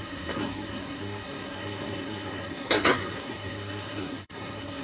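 Minced beef and vegetables sizzling steadily in a pot on the stove, with one brief louder sound about three seconds in.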